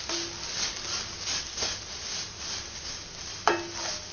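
Aval (flattened rice flakes) being roasted in an iron kadai and stirred with a wooden spatula: a rustling scrape of the dry flakes with each stroke, about two to three strokes a second, with faint sizzling and a few short squeaks of the spatula against the pan.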